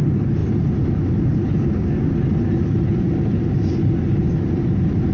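Steady, low cabin noise of a jet airliner in flight: engine and airflow noise heard from inside the passenger cabin.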